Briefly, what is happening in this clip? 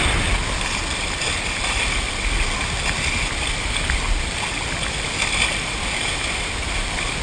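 Steady wind noise buffeting the microphone of a camera swinging from a sailboat's halyard, strongest in the low end, with a faint hiss of water beneath.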